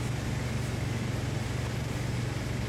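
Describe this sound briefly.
A steady low hum that does not change, with no distinct knocks or other events over it.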